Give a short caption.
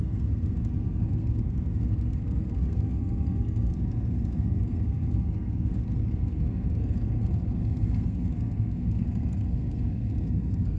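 Cabin noise of a Ryanair Boeing 737 on its takeoff roll and climb-out: the jet engines at takeoff thrust with a loud, steady rumble.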